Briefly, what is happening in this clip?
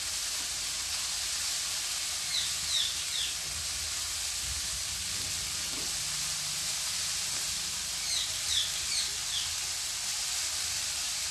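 Shredded cabbage, carrot and onion sizzling in oil in a nonstick kadhai while a spatula stirs them, a steady hiss.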